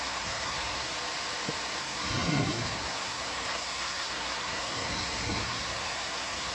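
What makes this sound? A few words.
line noise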